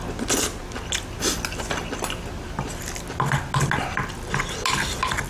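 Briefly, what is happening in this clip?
Spoon stirring and scraping in a hot stone bowl of dolsot bibimbap.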